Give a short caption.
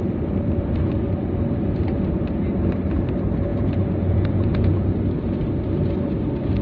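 Jet airliner engines and wheels rumbling on the runway, heard from inside the cabin as the plane rolls for takeoff: a dense, steady low rumble with a constant engine hum.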